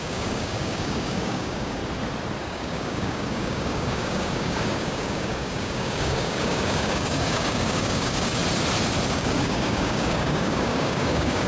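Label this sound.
sea waves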